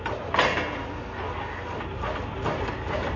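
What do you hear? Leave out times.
Truck-mounted borewell drilling rig running steadily with a low hum.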